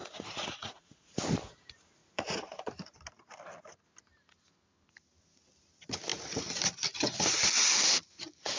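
Hot Wheels Premium blister pack being torn open by hand: the cardboard backing tearing and the clear plastic blister crinkling, in several bursts, with the longest and loudest near the end.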